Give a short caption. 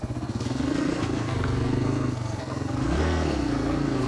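Yamaha Serow enduro motorcycle's single-cylinder four-stroke engine being ridden off-road, its revs rising and falling as the throttle is worked.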